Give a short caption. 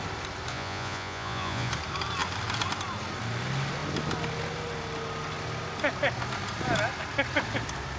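Off-road 4x4 engine running through mud, its note rising and falling as the throttle is worked, with people's voices over it.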